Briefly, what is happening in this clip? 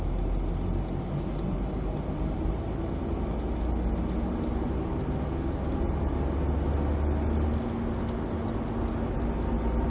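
Car driving on the road, heard from inside the cabin: a steady low engine and tyre rumble.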